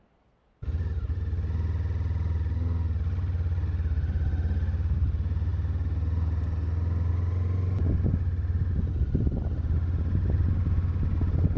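Adventure motorcycle's engine running steadily as it rides along a rough dirt road, cutting in suddenly about half a second in. Knocks and rattles from bumps in the road come through in the second half.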